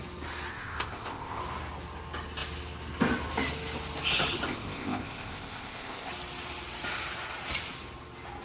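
Industrial machinery running: a steady low hum under hissing air, with several sharp clicks and knocks and a short burst of hiss about four seconds in.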